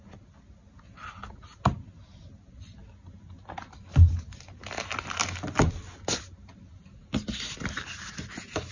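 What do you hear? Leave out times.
Sheets of heavy printed paper being handled: two stretches of rustling and sliding, with a few knocks.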